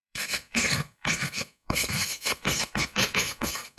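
Chalk writing on a chalkboard: about a dozen short, scratchy strokes in quick succession as a word is written out letter by letter.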